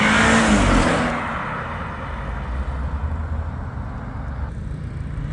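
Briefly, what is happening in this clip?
Car engines driving and accelerating past with rising revs.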